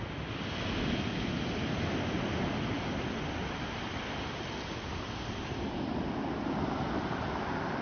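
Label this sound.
sea waves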